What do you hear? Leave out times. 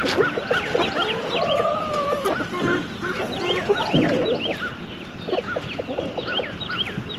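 A flock of chickens clucking and calling.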